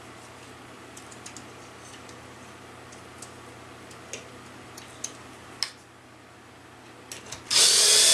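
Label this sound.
power drill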